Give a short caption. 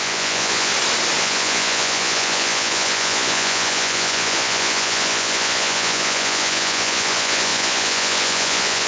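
Manai Falls, a waterfall dropping into a gorge pool, rushing steadily.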